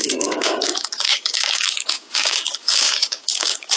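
Accessory packaging being torn open and crinkled by hand: a run of irregular crackles and rips.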